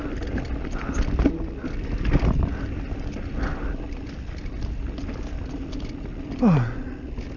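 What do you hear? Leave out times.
Diamondback Mission 1 mountain bike descending a dirt trail at speed, heard from the handlebars: a steady rush of tyres on dirt with the bike rattling and knocking over bumps and roots.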